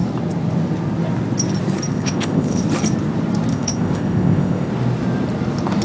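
A dog's metal collar tags jingling in short clusters of clinks as she roots with her nose in gravel and dirt, over a low scuffling background. The jingling comes in two spells, the first starting a little under one and a half seconds in and the second near the end.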